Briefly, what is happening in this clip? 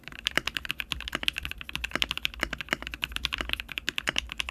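Typing on an Ikki68 Aurora mechanical keyboard with a polycarbonate plate, Marshmallow switches lubed with Krytox 205g0 and IFK Comfy keycaps. A few separate clicks come first.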